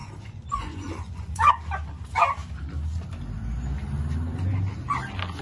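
Dogs barking and yelping in short sharp bursts, about five times, with a low rumble swelling through the middle.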